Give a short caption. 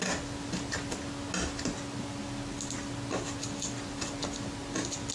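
Scalpel blade scraping against the aluminium camera door as it splits the leather covering away.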